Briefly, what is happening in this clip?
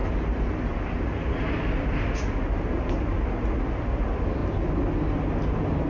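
Steady low rumble of wind buffeting the microphone, with a few faint sharp ticks spread through it.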